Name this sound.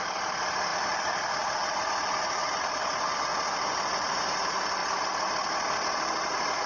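truck engine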